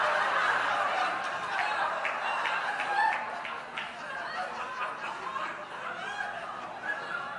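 Audience laughing, many voices together, the laughter gradually dying away.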